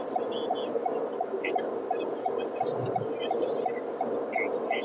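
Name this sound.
turn signal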